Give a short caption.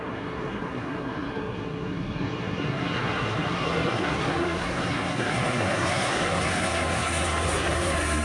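The four Allison T56 turboprop engines of a Lockheed P-3C Orion on landing approach.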